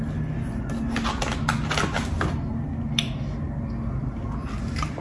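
Scattered light clicks and crinkles of plastic snack packaging being handled, over a low steady hum.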